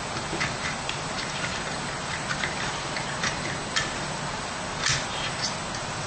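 Scattered small clicks and taps of metal hardware as a hex screw and nut are worked in by hand to clamp an IGBT to its heat sink, with one sharper click about four and a half seconds in.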